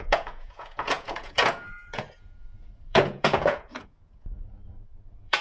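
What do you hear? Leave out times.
Irregular knocks and clunks of metal parts being handled in a car's engine bay, a few with a short metallic ring.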